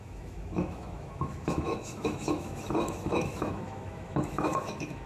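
Stone pestle knocking and grinding against a stone mortar (ulekan and cobek) while crushing shrimp paste (terasi): a run of about a dozen irregular sharp clacks.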